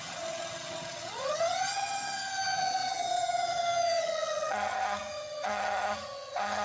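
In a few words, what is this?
fire truck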